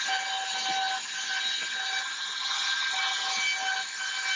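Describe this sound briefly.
CNC router spindle whining steadily while its bit carves relief grooves into a wooden door panel, with the hiss of the cutter chipping wood.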